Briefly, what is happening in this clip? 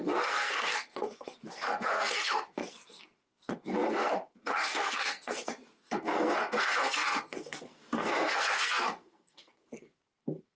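Stanley Handyman H1247 block plane shaving the edge of a softwood frame piece.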